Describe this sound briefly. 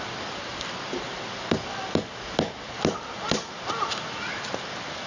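Ultra Natura fibreglass-handled hand hatchet striking a piece of kindling on a chopping stump.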